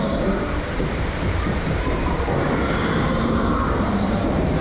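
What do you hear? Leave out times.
Flume ride boat being hauled up a chain lift hill: a steady, loud rattling clatter and rumble from the lift chain and boat.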